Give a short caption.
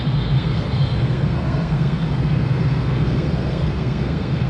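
Steady street traffic noise: a continuous low hum of engines.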